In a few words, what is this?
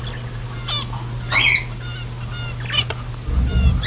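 budgerigar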